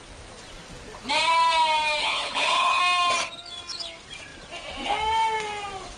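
Goat kids bleating: three long calls, the first two back to back about a second in, the third about four and a half seconds in.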